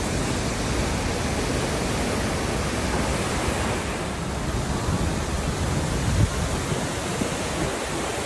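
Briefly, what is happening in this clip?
Multnomah Falls in heavy flood flow after a big rainstorm: a loud, steady rush of falling water crashing into its plunge pool.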